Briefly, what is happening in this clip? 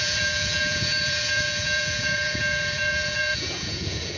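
Norfolk Southern manifest freight train's last cars rolling past and receding, the rumble and high hiss of the wheels fading away.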